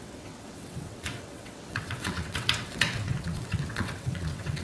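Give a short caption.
Mechanical keyboard with Gateron Ink switches and GMK keycaps being typed on, the keystrokes very quiet and muted because the switches are heavily over-lubricated with Krytox grease.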